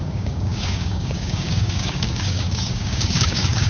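Footsteps through grass with light, irregular rustling of the blades, over a low steady rumble.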